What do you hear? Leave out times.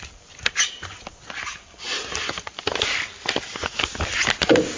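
Irregular clicks, rustles and knocks of someone moving about and stepping out beside a car.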